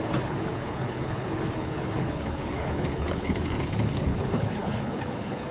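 Open safari vehicle driving along a dirt track: the engine runs steadily under a constant road noise, with a few small knocks and rattles over the bumps.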